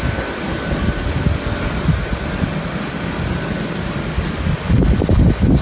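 Wind buffeting the microphone: an uneven low rumble that gusts much louder about four and a half seconds in.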